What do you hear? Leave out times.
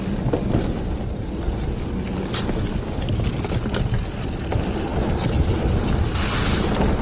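Mountain bike riding fast over leaf-covered dirt singletrack: steady wind rush on the microphone and tyre noise, with frequent short clicks and rattles from the bike over bumps.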